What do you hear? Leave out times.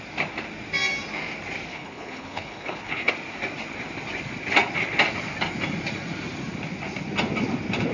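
Hydraulic excavator diesel engines running steadily, with scattered sharp metal clanks.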